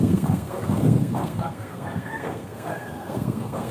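A rooster crowing faintly in the background, over low background noise.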